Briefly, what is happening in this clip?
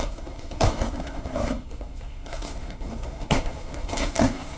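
Hands working open a cardboard advent calendar compartment and handling the packaging inside: a run of small clicks and rustles with a few sharper knocks.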